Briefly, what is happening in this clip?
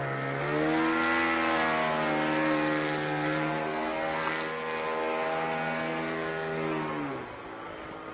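OS FS-120 Surpass III four-stroke glow engine, fitted with new bearings, driving the propeller of a Seagull Yak 54 RC plane in flight.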